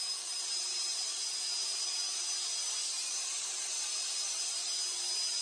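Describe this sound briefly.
Cordless drill spinning a flex-shaft drain cleaner in a clogged floor drain, a steady high motor whine.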